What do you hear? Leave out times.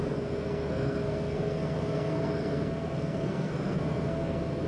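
Cummins ISL diesel engine and Allison B400R six-speed automatic transmission of a New Flyer D40LFR transit bus running under way, heard from inside the cabin. The running is steady and loud.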